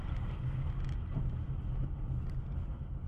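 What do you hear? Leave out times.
Driving noise inside a car picked up by a dashcam.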